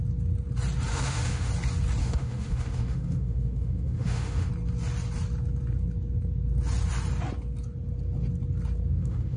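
Fabric of a cat play tunnel rustling and scraping as a cat moves and plays with a plush toy mouse inside it. It comes in three bursts about a second long each, over a steady low hum.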